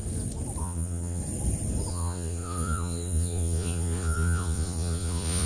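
A bird calling: a short whistled note that rises, dips and then drops away, repeated three times about two seconds apart, with a few fainter short notes between, over a low rumble.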